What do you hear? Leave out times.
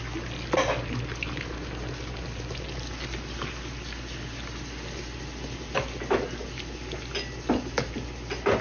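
A utensil stirring ground beef and pork in tomato sauce in a pan on the stove. Under it is a steady cooking hiss, and scattered sharp knocks and scrapes sound as the utensil hits the pan.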